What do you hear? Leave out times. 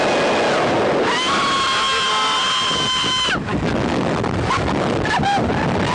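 A woman screams two long, high held screams on the Slingshot reverse-bungee ride.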